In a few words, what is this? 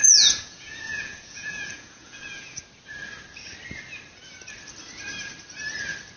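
bird call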